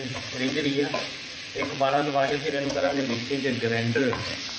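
Vegetables sizzling and frying in a kadai, with a voice carrying a tune over it.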